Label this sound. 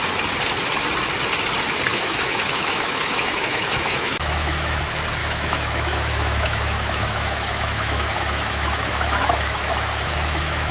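stream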